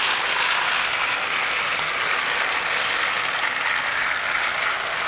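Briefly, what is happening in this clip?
Battery-powered Thomas & Friends TrackMaster toy engines running on plastic track: the steady whirring rattle of their small gear motors and wheels.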